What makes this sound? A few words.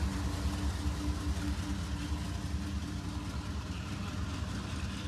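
freight train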